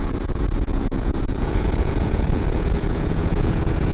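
A 150 cc underbone motorcycle engine running steadily at speed, with wind noise on the microphone.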